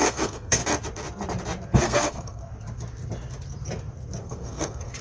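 Metal tool scraping and clicking against a bent cotter pin in the plastic propeller hub of a Hangkai 3.5 hp outboard, in short irregular bursts with a sharper click about two seconds in.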